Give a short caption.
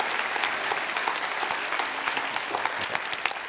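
Lecture-hall audience applauding.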